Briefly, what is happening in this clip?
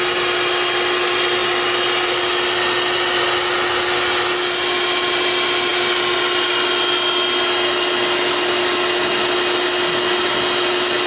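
Bee vacuum running steadily as it sucks up a honey bee swarm through a PVC pipe nozzle: a constant rush of air with a fixed pitched motor hum.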